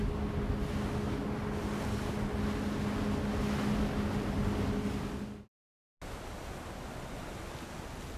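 Cruisers Sport Series 259 powerboat with its Volvo Penta V8 running at speed: a steady engine drone over the rush of water and wind. It cuts off about five and a half seconds in. After a brief gap a steady rushing noise without the engine tone follows.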